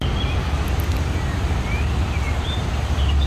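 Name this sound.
bird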